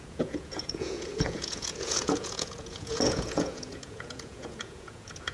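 Hands handling the small plastic switch assembly and wiring of a disassembled cordless impact driver: scattered light clicks and rustles, with the sharpest click a little over three seconds in.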